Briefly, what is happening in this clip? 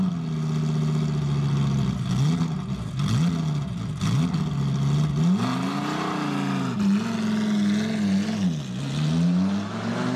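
A car engine revving hard, the revs climbing and dropping back several times.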